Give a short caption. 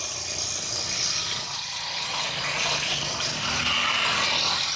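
A vehicle passing by.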